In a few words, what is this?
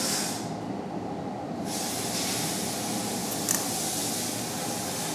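hiss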